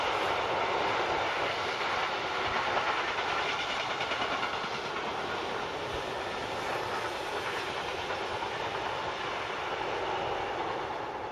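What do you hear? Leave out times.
Freight train hauled by a class 186 Bombardier TRAXX electric locomotive passing.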